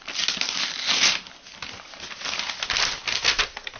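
Tissue paper crinkling and rustling as a sticker seal is peeled off and the wrapping is folded open by hand, in two bouts about two seconds apart.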